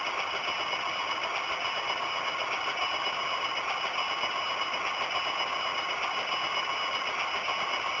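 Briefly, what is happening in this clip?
Model BNSF GE AC6000CW diesel locomotive running slowly along the track, a steady engine-like drone with a light rattle.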